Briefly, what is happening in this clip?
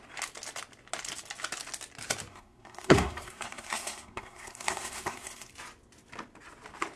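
Cardboard trading-card boxes being opened and handled, with a foil card pack crinkling and rustling. Three sharp knocks stand out, spread through the stretch.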